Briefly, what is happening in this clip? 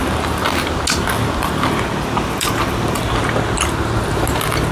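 A person chewing crisp fried dried seafood with rice, a string of irregular crunches at close range.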